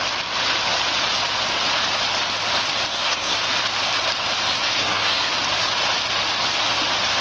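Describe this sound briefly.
Fountain with several foaming aerated water jets splashing steadily into a round stone basin, a continuous rushing water noise.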